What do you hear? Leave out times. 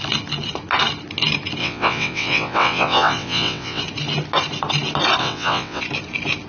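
Stone pestle grinding coriander seeds and candlenuts against a clay mortar (Indonesian cobek and ulekan): a gritty scraping broken by many irregular sharp clicks and knocks.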